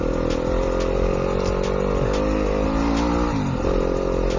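Enduro dirt bike engine running at steady revs. About three and a half seconds in the throttle eases off and the pitch drops, then it picks up again.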